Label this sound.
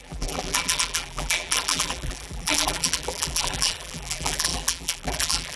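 clattering objects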